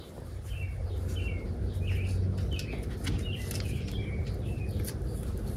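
One sharp click of the toy tractor's plastic wheel parts being pressed together about three seconds in, over a low steady hum and a string of faint, short high chirps.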